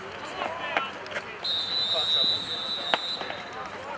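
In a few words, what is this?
whistle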